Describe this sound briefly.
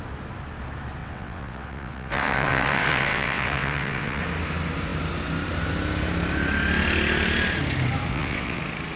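Heavy diesel trucks pulling lowbed trailers loaded with excavators drive past, a low engine drone with tyre and road noise.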